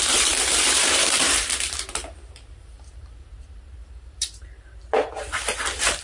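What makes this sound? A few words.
plastic bag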